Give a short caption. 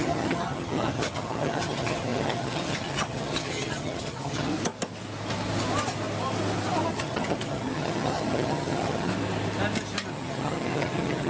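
A döner knife slicing and scraping meat off a vertical spit, with frequent short sharp clicks of the blade, over sizzling, background chatter and a steady low hum from the counter.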